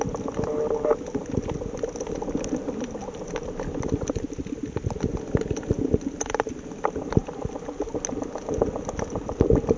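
Underwater sound picked up by a submerged camera: a dense, irregular crackling and bubbling that never stops, over a low rumble.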